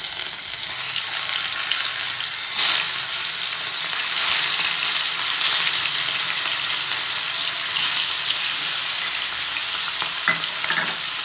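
Katla fish steaks rubbed with salt and turmeric sizzling in hot oil in a kadai as they are laid in one by one. The frying hiss starts sharply and swells a few times as more pieces go in.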